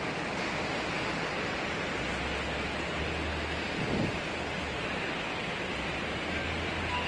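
Heavy rain pouring steadily, a dense even hiss of downpour on grass and leaves. A low rumble sets in about two seconds in and carries on under the rain.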